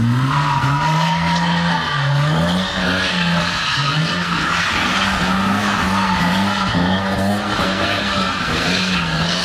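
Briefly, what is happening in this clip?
Car doing donuts on tarmac: the engine is held at high revs, its pitch wavering slightly up and down, while the tyres squeal without a break.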